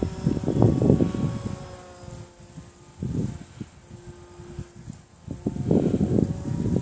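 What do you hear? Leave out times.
Radio-controlled model of an L-19 Bird Dog airplane flying, its motor and propeller giving a steady droning hum that shifts slightly in pitch as it manoeuvres.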